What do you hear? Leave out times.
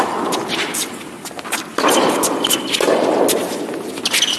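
Tennis rally on an indoor hard court.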